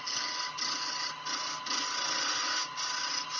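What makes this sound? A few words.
wood lathe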